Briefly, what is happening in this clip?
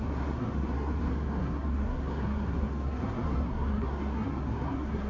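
Steady drone of a car moving along a highway, heard from inside the cabin: engine and tyre noise with a constant low hum and no changes in level.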